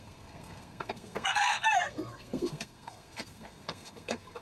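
A rooster crows once, about one and a half seconds in, the loudest sound here. Scattered light clicks and rustles come from curtains being handled.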